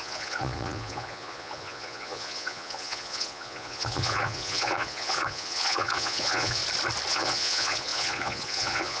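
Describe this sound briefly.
River rapids rushing around an open canoe.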